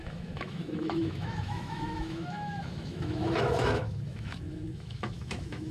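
Chickens calling in short repeated phrases, a rooster crowing among them, with a brief clatter about three and a half seconds in.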